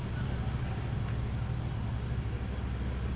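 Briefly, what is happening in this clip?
Steady low engine hum, a motor running without a break.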